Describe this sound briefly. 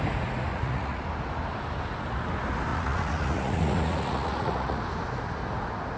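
Steady road traffic at a city intersection, cars driving past.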